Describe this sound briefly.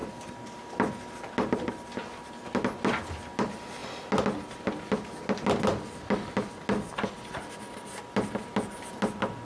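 Chalk writing on a blackboard: irregular clusters of quick, sharp taps and short scratches as each stroke is made, with brief pauses between groups.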